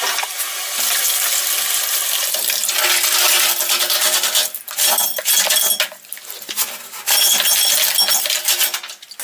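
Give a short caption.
Rust flakes and grit rattling and scraping inside an old steel fuel tank from a 1968 Mercedes-Benz W114 as it is shaken and emptied, in irregular spells with short pauses. The tank is badly rusted inside and clogged with what feels like gravel, mud and rust flakes.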